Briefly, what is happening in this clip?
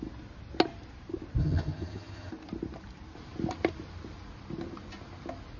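Glass quart canning jars clinking and knocking against each other and the aluminium pressure canner as they are set in with a jar lifter, with a few dull thuds and a little water sloshing in the bottom of the canner.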